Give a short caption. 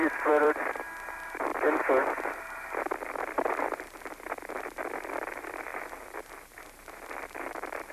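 Voices talking over a narrow-band space-to-ground radio link, with hiss: spacewalk radio chatter from the astronauts.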